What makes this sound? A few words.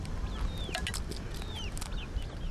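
bird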